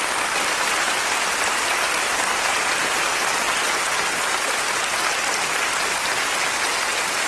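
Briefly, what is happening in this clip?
Large audience applauding in a concert hall.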